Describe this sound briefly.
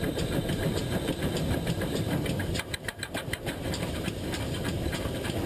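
GWR pannier tank steam locomotive running along the line, heard from the front of the engine: a steady noise of the train moving over the track.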